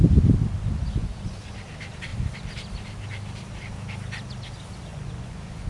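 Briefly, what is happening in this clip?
Scottish Terrier rolling and rubbing its back on lawn grass.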